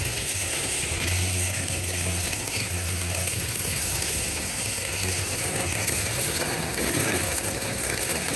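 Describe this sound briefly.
Stick (MMA) arc welding with a JLD MMA200 inverter welder.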